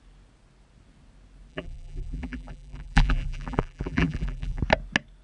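Handling noise on a body-worn camera's microphone: a cluster of knocks, clicks and low rumbling starting about one and a half seconds in and lasting about three and a half seconds, the loudest knock about halfway through.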